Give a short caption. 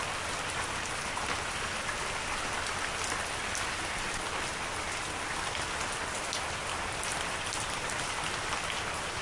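Heavy rain falling steadily: a dense, even hiss of rain with many scattered sharp drop ticks.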